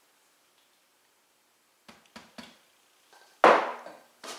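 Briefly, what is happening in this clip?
A few light knocks and clicks of the measuring cup against the food processor's plastic bowl as the sour cream mixture is poured and scraped in.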